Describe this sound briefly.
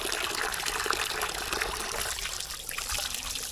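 A stream of running water splashes over hands and squid pieces into a plastic tray of water as the squid is rinsed by hand.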